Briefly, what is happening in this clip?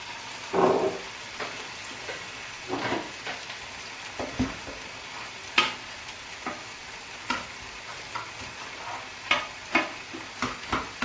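Cutlets and mushrooms sizzling in frying pans, with a spatula tapping and scraping in the pan as the mushrooms are stirred.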